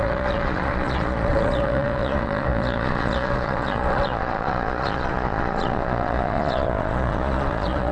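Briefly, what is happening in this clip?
Distant civil defence siren sounding over a city.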